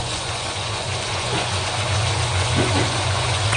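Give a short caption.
Wooden spatula scraping and tapping against a wok as it stirs a thin oyster-sauce gravy with onions and dried chillies.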